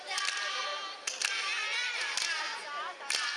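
Children's choir singing together, with sharp hand claps on the beat about once a second.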